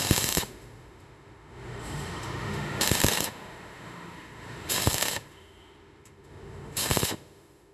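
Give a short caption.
Stick-welding arc crackling and sputtering as the electrode burns along a joint in thin steel.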